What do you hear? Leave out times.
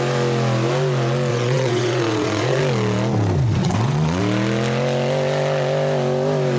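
Rock bouncer buggy's engine revving hard under load as it climbs a dirt hill. The pitch surges up and drops back over and over, with sharp dips where the throttle is chopped.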